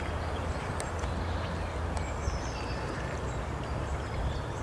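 Outdoor ambience at a pond: steady wind rumble on the microphone, with a few faint, distant bird calls around the middle.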